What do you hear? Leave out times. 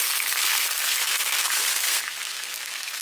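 Masala-coated Spanish mackerel pieces deep-frying in a wok of hot oil.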